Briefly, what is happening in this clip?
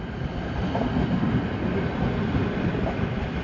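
Vintage passenger coaches of a historic train rolling past close by, a steady rumble with wheel clicks over the rail joints.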